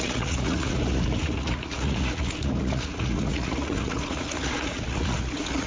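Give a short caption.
Wind buffeting the microphone of a riding mountain biker, over the rumble of tyres on a dirt trail and scattered clicks and knocks from the bike rattling over bumps.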